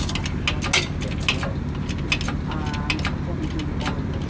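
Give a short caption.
Light metallic clinks and taps of tools and a hoist chain on a narrowboat engine in its engine bay.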